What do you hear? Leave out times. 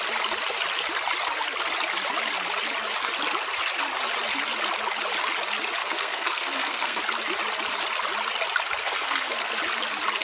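Steady rushing of flowing water, like a stream, serving as the masking sound bed of a subliminal audio track.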